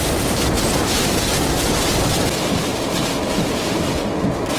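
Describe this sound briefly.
Hurricane eyewall wind and heavy rain beating on a moving vehicle, heard from inside. It rises and falls in gusts.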